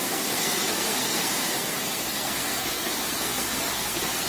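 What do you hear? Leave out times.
Steady rushing of a creek spilling over a small cascade and rocky rapids.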